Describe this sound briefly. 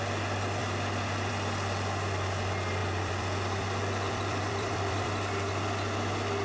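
Heavy earthmoving machine's diesel engine running under load.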